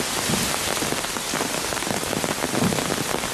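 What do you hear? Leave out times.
Steady rain falling, with many separate drops heard striking close by.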